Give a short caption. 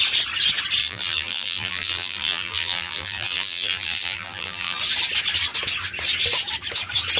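Cockatiels chirping and squawking in a dense, continuous high-pitched chatter while they bathe under a water spray.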